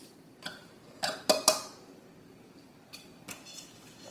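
Metal utensil clinking and scraping against bowls: a few sharp taps as flour is scraped out of a small glass bowl into a stainless steel mixing bowl, then softer scraping near the end as a fork starts mixing the flour into the salmon.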